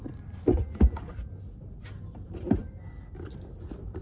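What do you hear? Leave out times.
Paperback books being handled: pages rustling as they are leafed through.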